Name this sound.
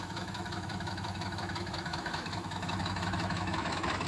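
truck engine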